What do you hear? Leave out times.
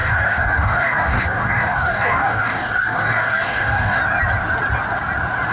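A large flock of geese in flight, honking.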